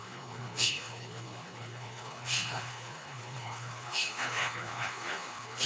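A steady low electric hum with short, sharp hisses every second or two, and a quicker run of softer hisses in the second half.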